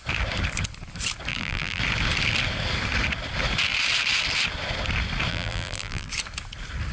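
Wind buffeting the microphone while someone walks through wet moorland grass, clothing and gear rustling with each step. Two louder stretches of rustling come about a second in and about three and a half seconds in.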